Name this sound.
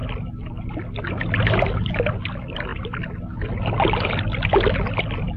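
canoe paddle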